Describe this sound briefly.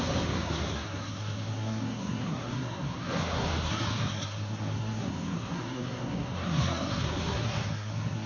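Trailer-mounted wood chipper running steadily under load.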